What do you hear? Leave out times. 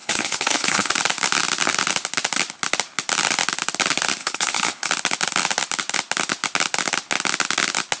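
Two crackling firework fountains burning one after the other, each a dense, rapid crackle of many small pops.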